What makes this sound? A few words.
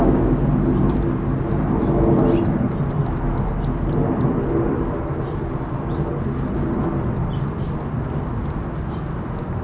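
vehicle engine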